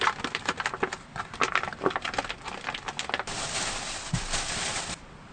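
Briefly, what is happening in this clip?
Handling sounds of eating and clearing up at a wooden table: chopsticks clicking and scraping in an aluminium foil tray, the foil crinkling, and slurps.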